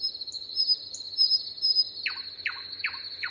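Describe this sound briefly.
Small birds chirping in quick runs of short, falling notes over a steady high-pitched whine.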